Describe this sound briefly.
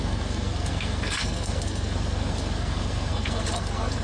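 A vehicle engine idling steadily, with a few sharp metallic clinks from a tow hitch and strap being handled, and faint voices.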